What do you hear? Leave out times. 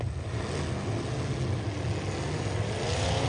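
Several demolition derby cars' engines revving up and down at once, their pitches rising and falling over one another.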